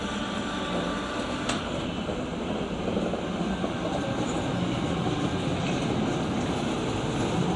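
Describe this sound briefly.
DB Class 425 electric multiple unit rolling slowly over points and curved track, a steady rumble of wheels on rail that grows louder as it comes closer.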